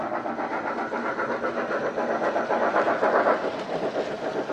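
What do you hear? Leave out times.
Recorded steam locomotive sound from a Wheeltappers DCC sound decoder, played through a speaker in the tender of a Hornby City of Edinburgh model.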